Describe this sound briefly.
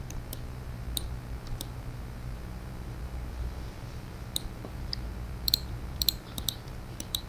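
Computer mouse buttons clicking, about twenty short, sharp clicks at irregular intervals, some in quick pairs.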